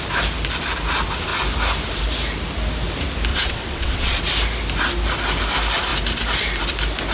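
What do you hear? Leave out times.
A pencil sketching on drawing paper: many quick, short, faint scratching strokes, the light feathered lines of spiky hair.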